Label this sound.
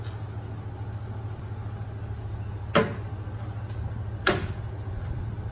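magnet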